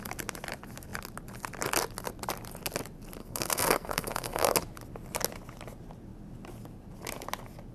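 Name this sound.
plastic wrapper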